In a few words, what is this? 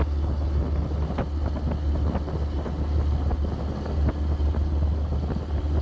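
boat engine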